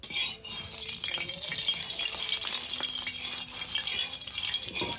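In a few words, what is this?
frying oil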